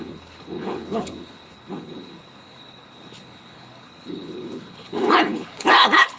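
Two small dogs, a soft-coated wheaten terrier puppy and a small long-haired dog, play tug over a cloth. Low play growls come in short spells, then about five loud, sharp barks in the second half.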